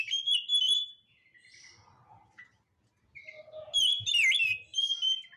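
An anis macan thrush singing in full voice: two loud bursts of quick, sweeping whistled notes, the second starting about three and a half seconds in, with softer twittering notes between them.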